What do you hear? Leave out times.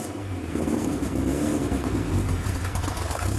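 Exhaust of a Rotrex-supercharged Mini's four-cylinder engine, through a custom 3-inch exhaust, blipped up and down over and over.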